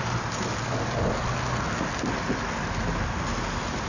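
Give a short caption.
Ribeye steaks sizzling over the grill's flames.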